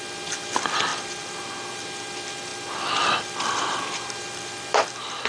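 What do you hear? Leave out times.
Shop towel rubbing over small plastic RC crawler axle parts as they are wiped clean, in a few soft brief scuffs.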